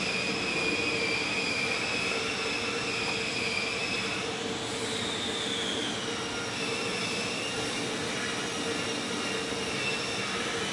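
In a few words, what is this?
diesel generator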